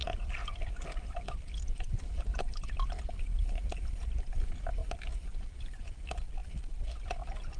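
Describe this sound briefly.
Underwater sound of river water moving around a submerged camera: a steady low rumble with faint gurgling and scattered small clicks and ticks.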